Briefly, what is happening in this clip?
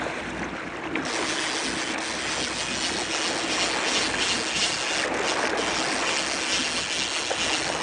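Boat under way at trolling speed: a steady rush of wind and water with a faint steady engine hum underneath.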